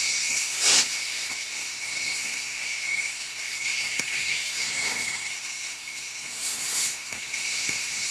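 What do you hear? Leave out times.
Steady hiss with a faint, high, even whine, broken by a few short soft clicks.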